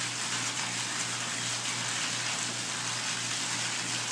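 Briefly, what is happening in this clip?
Steady rushing of water, like a small waterfall or stream in a museum diorama, with a low steady hum underneath.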